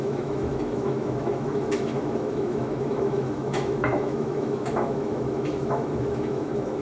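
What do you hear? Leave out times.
Beko WDC7523002W washer-dryer running its drying cycle: a steady hum from the machine as the drum turns, with irregular light clicks and knocks as the load tumbles against the drum.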